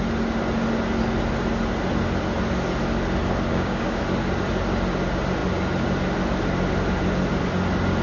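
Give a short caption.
Steady hum of factory machinery, with low even tones, and a few short knocks scattered through.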